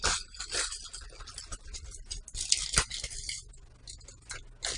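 Grey plastic postal mailer being handled and pulled open by hand: plastic crinkling and rustling in scattered short bursts, with a sharp click about three seconds in.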